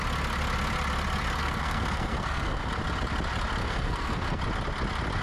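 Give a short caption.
International DT466 inline-six diesel engine idling steadily.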